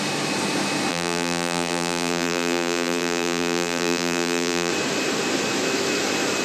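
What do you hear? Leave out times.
Steady machinery noise of a running corrugated polyethylene pipe production line: a continuous even rush with a few faint steady tones.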